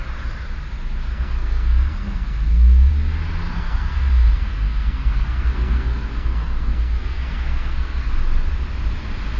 innere kanalstrasse stadtauswärts - nach köln nord - fahrt bis an ampel neusserstrasse - nachmittags - parallel stadtauswärts fahrende fahrzeuge - streckenaufnahme teil 06
soundmap nrw: social ambiences/ listen to the people - in & outdoor nearfield recordings